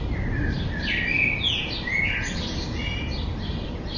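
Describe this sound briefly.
Forest ambience.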